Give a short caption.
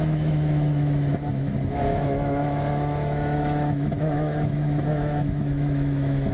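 Toyota MR2 Spyder's 1.8-litre four-cylinder engine, heard from inside the cabin, driven hard on a race track.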